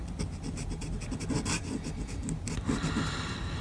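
Fine, stiff Nikko "Japanese character" steel dip-pen nib in a bamboo holder scratching faintly across paper as a word is written, a string of short pen strokes. The nib has a slightly scratchy feel on the paper.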